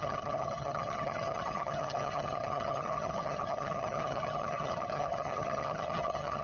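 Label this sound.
lathe motor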